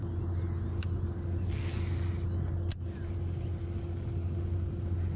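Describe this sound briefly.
A boat's motor starts up and runs steadily with a low, even hum. A few sharp clicks come over it.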